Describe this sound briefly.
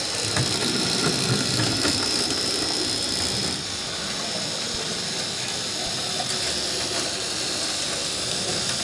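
Small electric motor of an H0/00-scale model tram running, a steady high whir, with the wheels clicking now and then over the track and pointwork.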